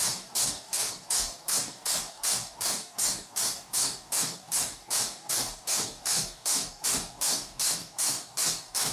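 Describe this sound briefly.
Crossrope jump rope's cable slapping the floor on each turn.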